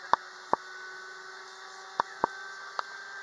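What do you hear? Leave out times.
Airbus A320-232's IAE V2500 engines heard from inside the cabin as a steady hum over a hiss.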